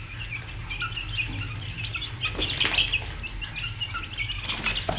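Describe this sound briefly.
Many birds chirping densely and continuously over a low steady hum.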